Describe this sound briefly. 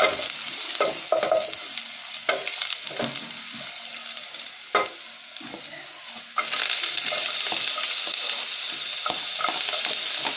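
Chopped garlic sizzling in hot oil in a nonstick pot.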